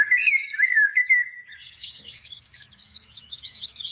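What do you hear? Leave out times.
Sheep bleating, about seven wavering bleats in three bunches spread through the stretch, with quieter gaps between them.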